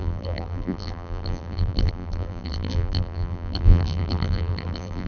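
Walking on pavement: irregular small clicks and scuffs of footsteps and of a wheeled shopping trolley being pulled along, over a low rumble.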